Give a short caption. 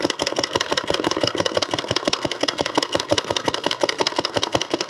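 GOG eNMEy mechanical paintball marker on a compressed-air tank, fired as fast as the trigger can be pulled: a rapid, even string of sharp shots.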